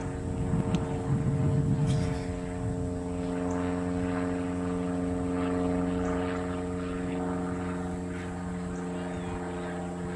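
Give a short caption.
A steady engine drone, one constant low hum with several overtones, running throughout, with faint voices beneath.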